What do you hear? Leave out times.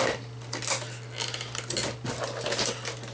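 Stiff clear plastic clamshell packaging being handled and broken apart by hand, giving irregular crackles and clicks.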